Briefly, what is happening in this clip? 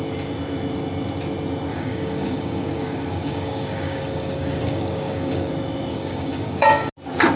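Milk pouring from a steel vessel onto grated carrots in a hot non-stick pan, a steady quiet liquid sound.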